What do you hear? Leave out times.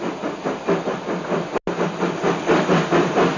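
Mallet 0-4-4-0 narrow-gauge steam tank locomotive working hard up a 1 in 25 gradient with a heavy five-carriage train. It gives a rapid, steady beat of exhaust that grows louder as it draws near.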